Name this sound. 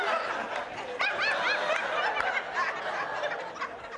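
audience laughter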